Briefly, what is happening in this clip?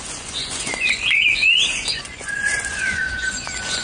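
Birdsong.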